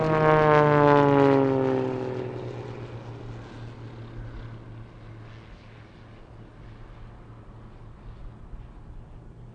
Grobnik, aerodrom, aero show
Aero-show @ Grobnik field.
Pilatus plane in air.